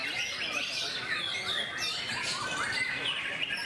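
Many caged songbirds singing at once, a dense unbroken chorus of overlapping whistled phrases, rising and falling chirps and trills; a white-rumped shama is among the singers.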